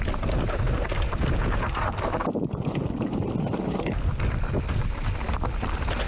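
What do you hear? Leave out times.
Green Vitus Sommet 29 enduro mountain bike ridden fast down a loose, rocky trail: tyres crunching over stones and the bike rattling with many small knocks, under heavy wind buffeting on the camera microphone.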